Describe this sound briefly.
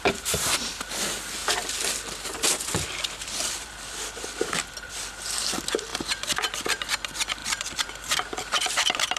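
A spatula scraping and knocking against the wooden walls of a starling birdhouse, clearing out an old nest of dry grass and leaves.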